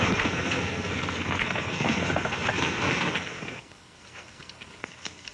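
Horses galloping: a dense, noisy clatter of many hoofbeats that cuts off abruptly about four seconds in, leaving a much quieter stretch of scattered faint hoof thuds from a single horse.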